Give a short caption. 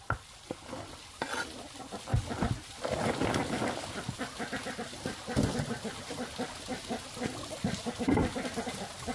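Cleaver chopping a pile of leafy greens on a tarp laid on the ground: a few scattered chops.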